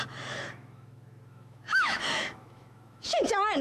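Speech only: a woman speaking in three short, sharply rising and falling bursts, over a faint steady low hum.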